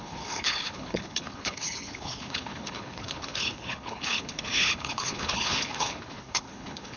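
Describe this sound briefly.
A utensil scraping and clinking in a small camping cook pot as someone eats from it.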